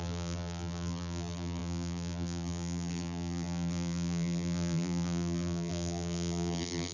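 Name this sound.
engine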